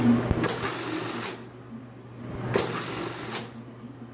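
Industrial button-sewing machine stitching buttons onto fabric. It goes in two short runs, each about a second long and marked by sharp clacks, with quiet pauses between.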